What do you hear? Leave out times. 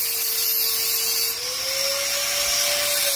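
Angle grinder running without a break, its abrasive disc grinding down a cattle hoof. The motor's whine sags in pitch while the disc bears on the hoof and picks back up each time the load comes off, over a steady hiss of grinding.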